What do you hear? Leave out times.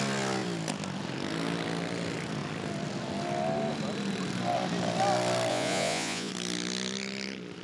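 Several 110cc automatic-clutch youth dirt bikes racing, their small engines revving up and down as they accelerate and back off.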